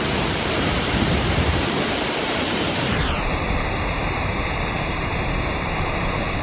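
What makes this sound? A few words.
motorcycle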